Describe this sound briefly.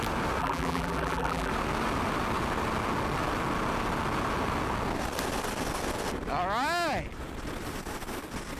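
2017 Yamaha FZ-09's 847 cc inline three-cylinder engine accelerating hard through the gears.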